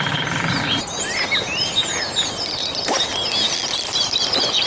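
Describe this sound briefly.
Small songbirds chirping and trilling outdoors over faint background noise, with a low rumble that comes and goes. A few sharp clicks are heard.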